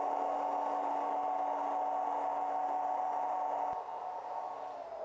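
Hand-held hair dryer with a diffuser attachment running steadily, a whine over a rush of air. A click about three and a half seconds in, after which it runs quieter. Near the end it is switched off and winds down with falling pitch.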